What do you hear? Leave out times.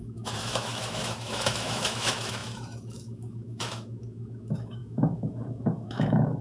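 Kitchen handling sounds: a glass bowl and utensils knocking and clinking on a table.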